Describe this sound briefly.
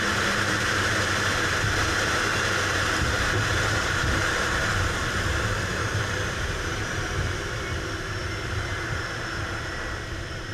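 Turboprop engine and propeller of a PAC Cresco heard from inside the cockpit during a low approach over a grass airstrip: a steady drone and hiss that gradually quietens.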